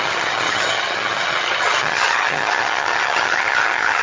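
A long wooden board set down on a work table, two knocks about half a second apart a little past halfway, over a steady background hiss.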